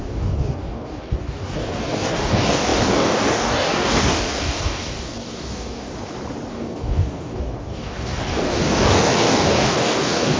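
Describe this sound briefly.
Small ocean waves breaking and washing up a sandy shore.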